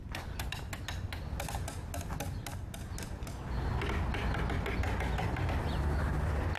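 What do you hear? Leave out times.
Rapid, irregular sharp clicks and taps over a low rumble like wind or handling on the microphone.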